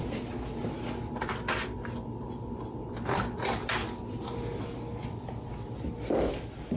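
A few light clicks and knocks, then one louder thump about six seconds in, over a faint steady hum.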